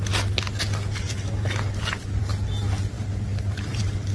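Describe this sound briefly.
A steady low mechanical hum, like a motor running.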